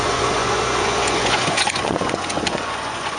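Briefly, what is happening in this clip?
A golf cart running steadily as it drives across a pasture towing a logging-chain drag.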